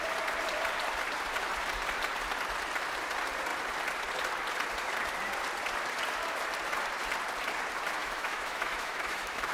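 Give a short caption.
Concert audience applauding steadily, a dense sustained clapping.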